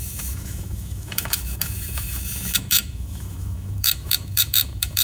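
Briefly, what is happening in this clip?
Socket ratchet on a long extension clicking as a glow plug is worked out of a Toyota 1KZ-TE diesel cylinder head: a few scattered clicks.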